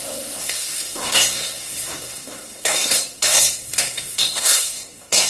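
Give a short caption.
Fried potato and cauliflower sizzling in a kadai.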